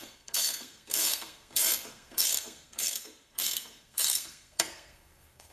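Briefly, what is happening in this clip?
Ratcheting wrench working a bolt on a steel mower deck, clicking in repeated strokes. Light taps and clicks come first.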